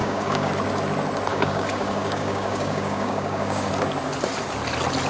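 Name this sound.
boat engine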